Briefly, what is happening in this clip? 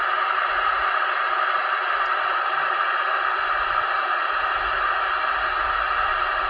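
Steady hiss of static from a CB radio's speaker, with no readable station coming through on the channel.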